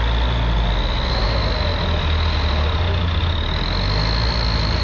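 Heavy truck engine running steadily, a deep rumble with a thin high whine on top that cuts off just before the end, as the sugarcane-laden truck sits stuck with its rear wheels sunk in loose cane trash.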